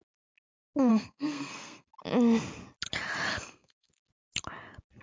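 A woman's breathy sighs and short moans, about three of them, each falling in pitch, with breathy hissing and a couple of sharp wet mouth clicks between them, voiced as a vampire feeding on a bite in the leg.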